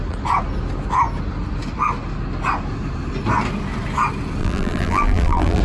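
A dog barking over and over, short barks about one and a half a second. A low rumble, likely the garbage truck's engine, swells underneath for the last couple of seconds.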